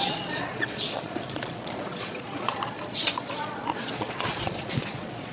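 Crunching and chewing of crispy deep-fried chicken legs, with repeated crackly bites.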